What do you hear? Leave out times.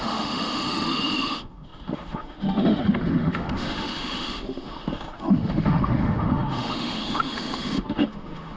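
Scuba diver breathing through a regulator underwater.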